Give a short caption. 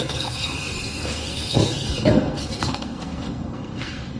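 A razor blade slicing through the polyester screen mesh along the outside edge of the frame, a continuous scratchy hiss.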